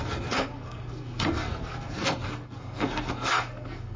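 Kitchen knife slicing an ají amarillo pepper into strips on a plastic cutting board: about five separate knocks of the blade on the board, roughly a second apart, over a low steady hum.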